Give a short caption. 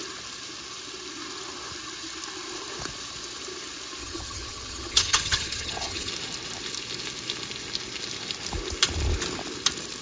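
Potatoes and peas sizzling in a hot pan.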